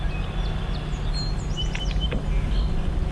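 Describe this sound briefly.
Small birds chirping, with short high calls and quick falling notes, over a steady low rumble.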